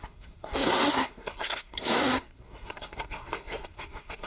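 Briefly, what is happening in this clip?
Close-up eating sounds of spicy noodles and sausage: steady chewing and mouth clicks.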